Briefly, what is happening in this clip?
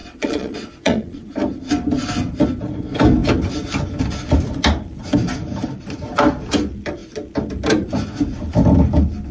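Fabric rustling and rubbing close to the microphone, with irregular sharp clicks and knocks of hands working on fittings overhead.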